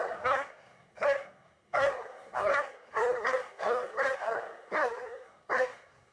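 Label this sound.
dog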